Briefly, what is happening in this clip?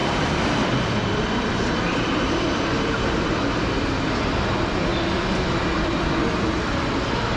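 Busy railway station ambience: a steady low rumble of trains and station machinery, with distant voices faintly mixed in.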